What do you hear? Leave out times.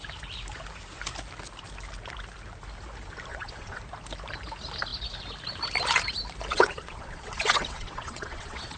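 Sea water trickling and lapping among shore rocks.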